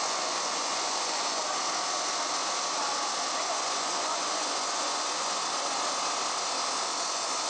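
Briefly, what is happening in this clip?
Mitered-edge stone cutting saw running, its tilted blade cutting a bevel along the edge of a marble or granite slab: a steady, unbroken grinding noise, strongest in the upper range.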